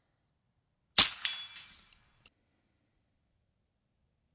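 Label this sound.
air rifle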